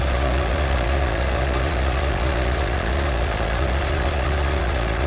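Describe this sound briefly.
2014 Honda CBR600RR's inline-four engine just started and idling steadily.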